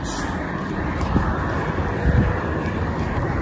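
A shuttle bus driving slowly past at close range, with a steady low engine hum and tyre noise on the road.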